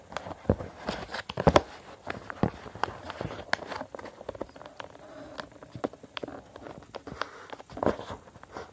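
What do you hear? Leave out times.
A sheet of copy paper being folded and creased against a tabletop: crisp crinkles, rustles and sharp snaps as fingers and knuckles press the folds flat.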